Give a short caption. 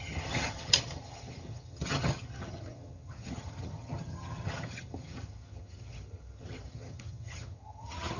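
Laundry being handled and folded: cloth rustling with a few sharp knocks and clicks.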